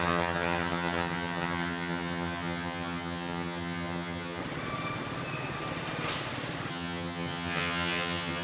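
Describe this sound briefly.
Steady outdoor background hiss.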